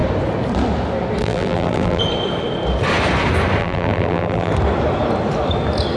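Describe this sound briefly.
Handballs bouncing on a sports-hall court and players diving and landing on the floor, with short high shoe squeaks and indistinct voices. Several sharp impacts.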